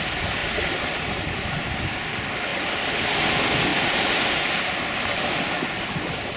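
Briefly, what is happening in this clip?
Small ocean waves washing up onto a sandy beach.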